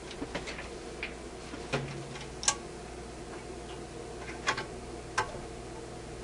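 Scattered light clicks and ticks, about eight at irregular intervals, from a vacuum-tube radio chassis being handled, over a steady low electrical hum.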